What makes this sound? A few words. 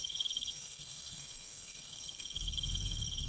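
insects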